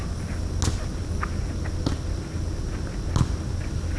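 A volleyball being passed back and forth, struck three times about a second and a quarter apart, the third hit the loudest.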